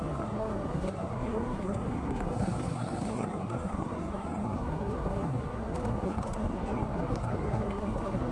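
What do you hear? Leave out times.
Steady rushing wind and road noise from riding a mountain bike along a road.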